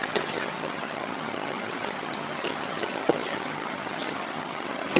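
A cardboard retail box being handled and turned over in the hands, giving a few light knocks and taps, a sharper one about three seconds in and the loudest near the end, over a steady hiss.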